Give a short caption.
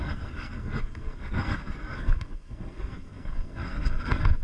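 Footsteps and scrub brushing against a body-worn camera as its wearer climbs through hillside scrub: irregular thumps and rustling, with wind on the microphone.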